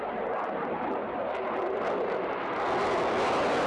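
Loud jet noise from a Eurofighter Typhoon's twin EJ200 turbofans as the fighter flies a low display pass. The sound grows louder and brighter about three seconds in as the jet comes close.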